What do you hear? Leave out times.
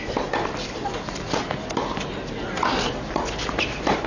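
Tennis rally on a hard court: sharp pops of racket strings striking the ball and the ball bouncing.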